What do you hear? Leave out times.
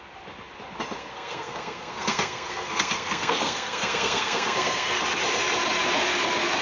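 Two-car electric train passing on the rails, wheels clicking over the rail joints.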